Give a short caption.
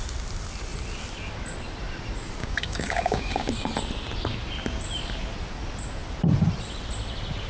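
Outdoor ambience around a charcoal grill.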